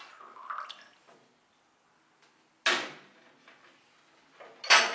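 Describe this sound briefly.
Coffee poured from a silver coffee pot into a cup, with metal and china clinking against a silver tray.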